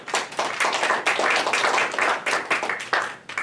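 Audience applauding: a few claps build quickly into dense clapping, then thin out to scattered last claps near the end.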